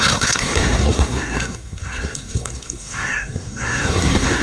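Crows cawing: a string of short, harsh, falling calls, with a brief rustle in the first half-second; the sound cuts off suddenly near the end.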